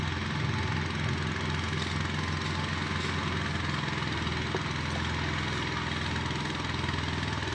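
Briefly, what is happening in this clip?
An engine running steadily at one speed, with no change in pitch or level.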